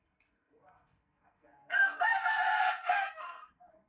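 A rooster crowing once, a loud drawn-out call of nearly two seconds starting about halfway through.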